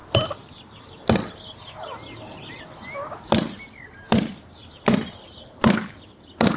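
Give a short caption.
Axe chopping kindling on a wooden stump.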